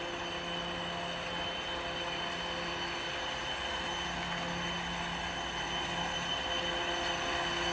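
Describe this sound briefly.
BR232 'Ludmiła' diesel-electric locomotive's 16-cylinder diesel engine running as it approaches.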